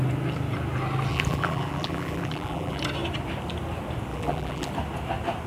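People eating: chewing, with scattered light clicks of metal forks and spoons against cast-iron skillets.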